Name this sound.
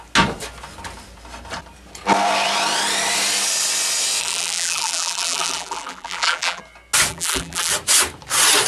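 saw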